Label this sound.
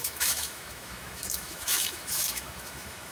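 footsteps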